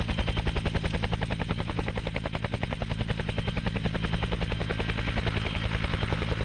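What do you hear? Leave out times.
Bell UH-1 Huey helicopter running close by: the two-bladed main rotor beats in a fast, even thump over the turbine engine.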